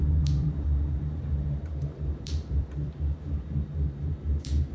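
Three sharp drips about two seconds apart, blood dripping from the end of a corrugated drain hose. Underneath is a low drone that begins to pulse about three times a second a couple of seconds in.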